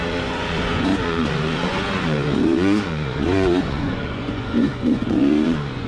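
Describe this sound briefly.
Dirt bike engine revving up and falling back again and again.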